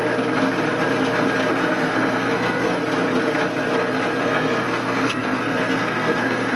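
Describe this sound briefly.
Atlas lathe running in back gear and turning down aluminum bar stock: a steady machine drone and gear whine made of several held tones, unchanging in level.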